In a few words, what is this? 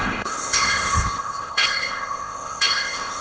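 bell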